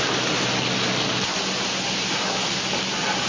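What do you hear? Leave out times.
Sliced onions frying in hot oil in a large steel cauldron, over a steady hum.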